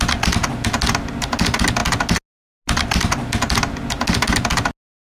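Rapid keystroke clicks of typing, in two runs of about two seconds each separated by a short pause, each ending abruptly.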